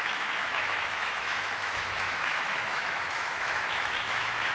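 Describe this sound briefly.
Concert-hall audience applauding steadily after an orchestral performance.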